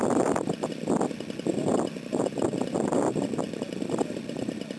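Small engine of a radio-control Stearman biplane idling on the ground, running with an uneven pulsing beat.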